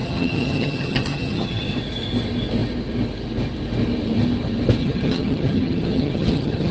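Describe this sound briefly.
Passenger train running at speed: a steady rumble of wheels on rail.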